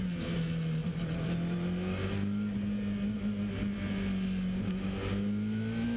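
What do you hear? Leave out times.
Ford RS200 Evo rally car's turbocharged four-cylinder engine driven hard, heard from inside the cabin. The engine note rises and falls with throttle and gear changes.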